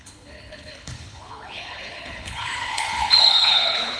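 Volleyball being played in a gym: a few sharp ball hits, then players and spectators shouting and cheering. The voices build to a loud, high-pitched cheer near the end as the point ends.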